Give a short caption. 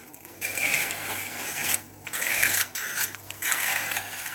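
Hand-cranked stainless steel food mill pressing cooked potatoes through its perforated disc: the blade scrapes and grinds against the plate in a string of strokes, one turn of the crank after another with short breaks between them.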